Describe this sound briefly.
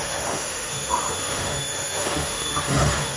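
WAP stick vacuum cleaner running steadily.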